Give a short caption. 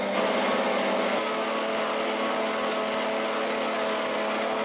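Stoneslinger truck running its slinger conveyor as it throws sand: a steady engine and machine hum at constant speed over a broad rushing noise.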